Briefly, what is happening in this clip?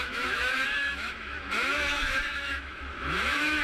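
Onboard sound of an Arctic Cat race snowmobile's two-stroke engine under racing throttle.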